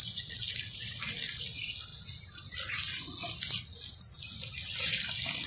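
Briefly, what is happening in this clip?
Water pouring in a stream from a plastic watering can's spout and splashing onto mulched soil, a steady hiss throughout.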